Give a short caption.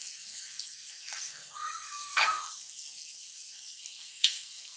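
Chopped garlic sizzling gently in oil in an aluminium karahi as it browns, stirred with a wooden spatula.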